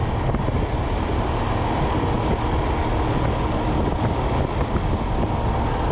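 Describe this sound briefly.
Motorbike engine running on the move, steady over a rush of road and wind noise.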